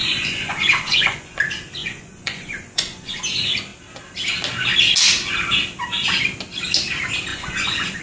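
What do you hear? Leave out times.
Budgerigar chattering and warbling almost without a break, in the excited state of a budgie worked up by a treat, with a few sharp, loud chirps standing out from the chatter.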